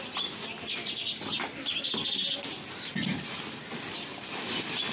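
A plastic sack rustling as it is handled, with small birds chirping and a short animal call about three seconds in.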